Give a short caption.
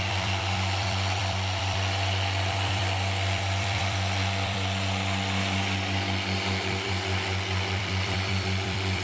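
Harbor Freight 6-inch variable-speed dual-action polisher running continuously at its highest speed setting, its foam pad working polish into car paint. A steady hum that wobbles rhythmically in level.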